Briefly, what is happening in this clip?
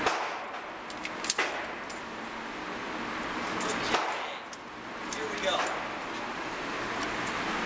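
Port Said 9x19mm submachine gun.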